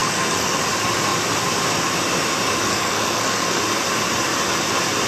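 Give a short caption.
A flywheel face being resurfaced on a lathe, with a belt-driven grinding wheel running against the spinning flywheel. It makes a steady grinding hiss over the hum and whine of the motors.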